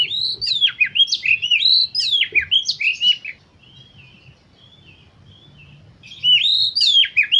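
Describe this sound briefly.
Oriental magpie-robin singing.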